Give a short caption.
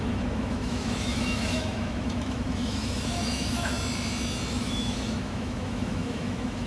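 Knife scraping along a bluefin tuna fillet in stretches of rasping noise, over a steady low machine hum.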